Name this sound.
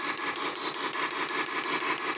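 hammer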